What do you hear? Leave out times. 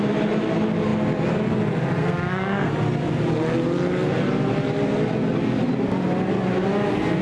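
A pack of winged stock cars racing, several engines at once, each rising and falling in pitch as the cars accelerate and lift off. The sound runs without a break.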